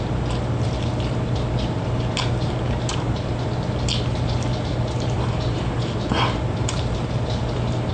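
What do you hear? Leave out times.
Close-up mouth sounds of a person eating spicy fried chicken drumsticks: scattered short wet clicks and smacks of biting and chewing.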